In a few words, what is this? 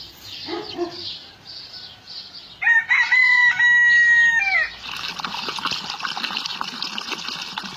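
rooster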